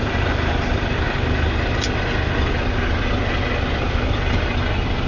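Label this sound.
rumble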